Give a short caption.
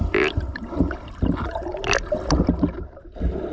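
Muffled underwater sound picked up by a submerged camera: a steady low rumble of moving water.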